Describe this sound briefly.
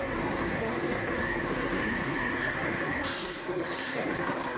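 Japa 700 circular-saw firewood processor running steadily, driven through its PTO shaft by an electric three-phase power pack, with a constant hum. Short bursts of clattering knocks come a few times as logs are handled on the machine.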